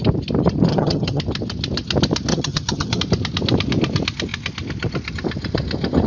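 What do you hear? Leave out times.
Small engine driving a water pump, running steadily with a fast, even chugging.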